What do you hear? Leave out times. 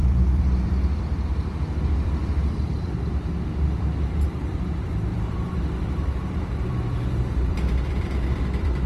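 Diesel engines of SANY hydraulic excavators running under load with a low, steady rumble that swells and eases as the booms work.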